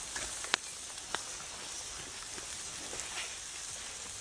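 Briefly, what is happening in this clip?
Ribeye steak sizzling on a grill grate over campfire coals: a steady hiss.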